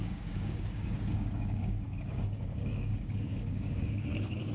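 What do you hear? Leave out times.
A late-1960s Dodge Charger's engine running as the car pulls away and drives off, revving as it accelerates.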